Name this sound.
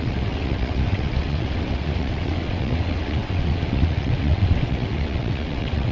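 river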